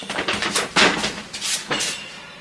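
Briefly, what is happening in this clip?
Household items being handled and put away: rustling along with the clatter and knocks of bottles, containers and tins set on cupboard shelves, in irregular bursts with quieter gaps.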